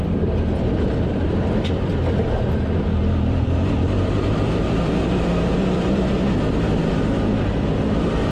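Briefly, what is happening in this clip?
Honda Talon side-by-side's 999 cc parallel-twin engine running while driving a dirt trail, its pitch rising and falling with the throttle over a steady rush of wind and tyre noise.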